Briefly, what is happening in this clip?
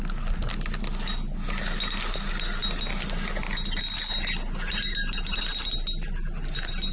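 Fishing tackle handled close by.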